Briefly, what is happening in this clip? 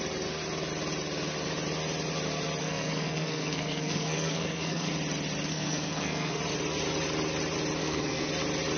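Petrol brush cutter's small two-stroke engine cold-started with the recoil pull cord.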